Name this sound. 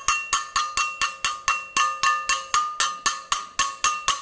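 angle grinder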